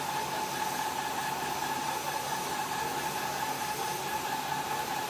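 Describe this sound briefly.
CNC lathe turning a part under a coolant spray: a steady whine from the spindle drive over a hiss of coolant and cutting.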